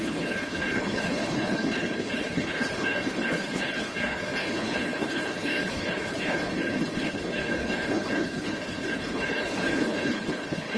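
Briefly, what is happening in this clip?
Freight train of tank cars rolling past: a steady rumble of steel wheels on the rails, with a steady high-pitched ringing tone over it.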